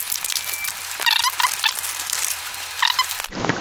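Protective plastic film being peeled off headphones: a stream of small crackles, with a short squeak about a second in and another near the end.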